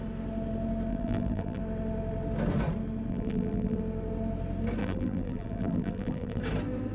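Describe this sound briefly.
Mini excavator running under load, heard from the operator's seat: a steady engine and hydraulic drone of several held tones, broken by about five sharp knocks and clunks as the bucket digs into the soil.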